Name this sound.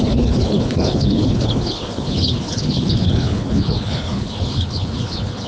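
thunder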